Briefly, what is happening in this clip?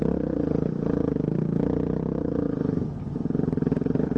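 Off-road vehicle engine running while driving over rock.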